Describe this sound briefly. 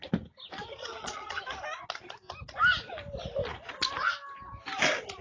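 Children's high voices calling out and chattering, broken by a few sharp knocks.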